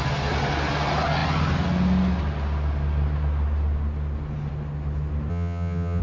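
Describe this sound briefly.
A low, steady rumbling drone.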